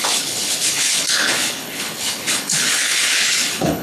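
Paper napkin rubbing and rustling as a mouth and sticky fingers are wiped: a run of soft, short scrapes.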